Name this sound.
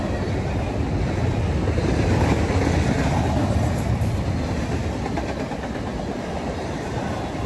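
freight train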